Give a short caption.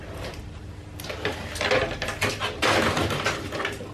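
Irregular knocks, clicks and clatter from a plywood crate being opened by hand: the plastic strapping is cut and the hinged wooden lid is lifted, with rustling as the contents are handled.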